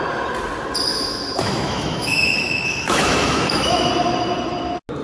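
Badminton rally: rackets strike the shuttlecock twice, about a second and a half apart, with short high squeaks of shoes on the court floor. The sound cuts out for a split second near the end.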